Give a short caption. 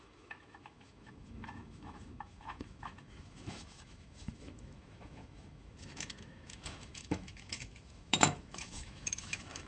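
Irregular light metallic clicks and ticks of a socket and ratchet on an engine oil pan drain plug as it is refitted with a new washer and tightened, with a few sharper clicks now and then.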